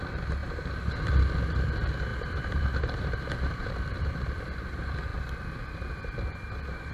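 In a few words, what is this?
motorcycle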